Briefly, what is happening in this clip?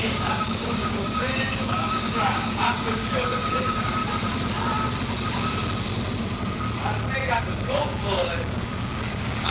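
A vehicle engine idling steadily, with indistinct voices talking over it.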